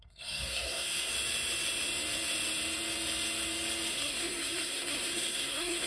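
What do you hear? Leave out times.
Cordless drill with a 3.2 mm bit drilling a hole into a small plastic toy part. After a few faint handling clicks.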